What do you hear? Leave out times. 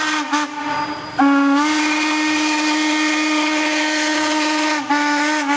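Steam train whistle blowing in long, loud blasts, broken by a few short dips in pitch and level, over a hiss of steam.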